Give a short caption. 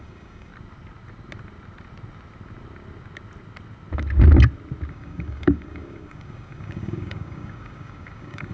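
Motorcycle creeping through slow, rain-soaked traffic.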